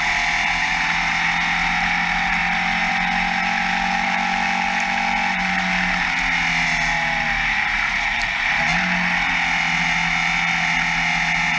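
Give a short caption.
Formula Vee racing car's air-cooled Volkswagen flat-four engine heard onboard at speed, its note held high along the straights.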